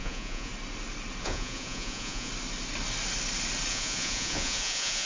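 Chicken breast sizzling as it goes into a hot oiled frying pan, the hiss slowly growing louder. A light knock comes about a second in, and near the end the sizzle suddenly jumps much louder.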